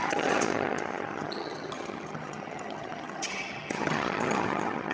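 Tennis ball struck by a racket and bouncing on a hard court during a rally: two sharp pops close together near the start and another just before four seconds in, over a steady background hum.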